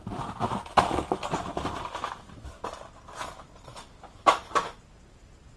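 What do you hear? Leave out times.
Plastic blister packs and cardboard rustling and crinkling as lure packages are handled and rummaged out of a shipping box, with a few sharp clicks and knocks.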